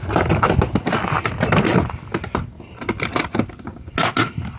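Hard plastic clicks and knocks from a Bauer modular toolbox's lid and side latches being handled and snapped shut: an irregular scatter of small clicks, with two sharper snaps in quick succession near the end.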